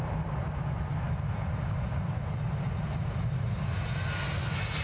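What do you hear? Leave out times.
Boeing 737-400's CFM56-3 turbofan engines at takeoff thrust as the jet rolls down the runway and lifts off.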